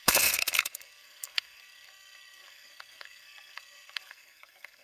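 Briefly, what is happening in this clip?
Underwater sound picked up by a fishing camera trolled at depth: a faint steady whine made of several held tones, with scattered light ticks.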